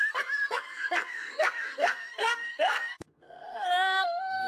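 A quick run of short cries, each rising in pitch, about two or three a second, then a break and a long, steady-pitched meow from a cat.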